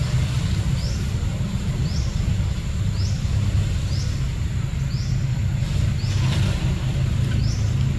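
Steady low outdoor rumble, with a short high chirp repeating about once a second over it.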